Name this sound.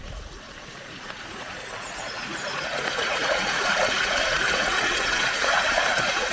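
pouring water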